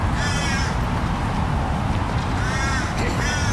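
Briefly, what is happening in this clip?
Crows cawing over and over, short harsh calls coming in clusters of two to four, over a steady low rumble.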